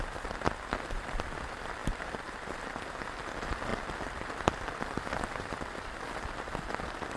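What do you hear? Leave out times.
Heavy rain falling steadily on a tent tarp and the grass around it.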